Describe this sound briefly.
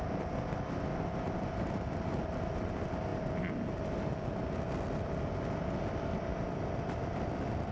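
Motorcycle engine running at highway speed under loud, steady wind rush on a helmet-mounted microphone.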